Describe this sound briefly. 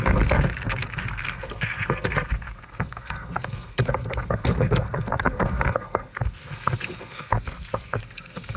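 Choppy water slapping against the plastic hull of a Hobie Outback kayak, with wind rumbling on the microphone and scattered knocks and clicks from gear on the deck.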